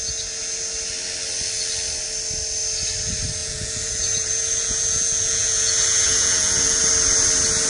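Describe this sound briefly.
Blade 450 3D electric RC helicopter in flight, its motor and rotors giving a steady high whine.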